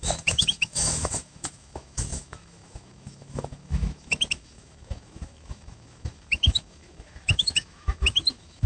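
European goldfinch singing: short bursts of quick, high twittering notes, separated by pauses.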